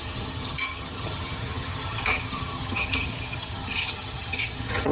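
Metal spoon and fork clinking and scraping on a ceramic plate, with about half a dozen short sharp clinks spread through.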